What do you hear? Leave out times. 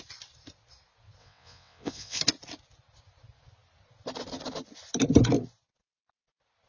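A hand blade working a wooden stick in a few short, separate bursts of cutting and crackling, with stretches of dead silence between them.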